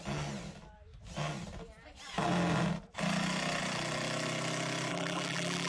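Cordless drill running into the timber rafters overhead: three short bursts, then one long steady run.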